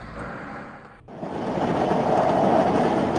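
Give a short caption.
Steady road and engine noise of a vehicle driving at highway speed, heard inside the cab.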